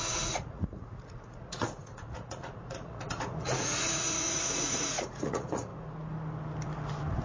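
Cordless drill-driver running in two short bursts, driving out the screws that hold a microwave oven's magnetron, with a steady motor whine; a few light clicks of metal and handling come between the runs.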